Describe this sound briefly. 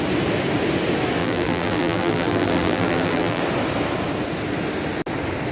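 Surf breaking and washing up a sandy beach: a steady, continuous rush of waves.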